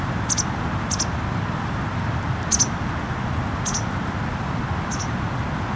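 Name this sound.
birds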